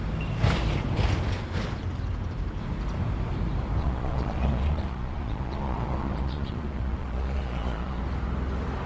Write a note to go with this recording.
Next to the railroad tracks, The train runs through, Zoom H2n MS+XY